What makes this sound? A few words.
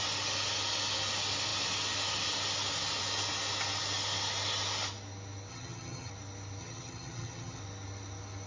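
espresso machine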